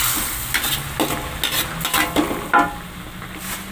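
Metal spatula scraping and knocking against an aluminium wok as onions sizzle in a thick sauce. There are several sharp scrapes in the first three seconds, after which the sizzling gets quieter.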